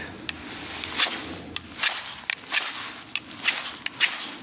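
Ferrocerium rod scraped in quick strokes along the edge of a Lixada folding steel stick stove, which is used as the striker in place of a knife spine: an uneven series of short, sharp scrapes, about a dozen.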